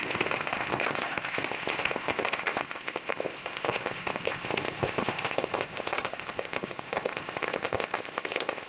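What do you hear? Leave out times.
Heavy cyclone rain falling, a dense, steady patter of drop hits.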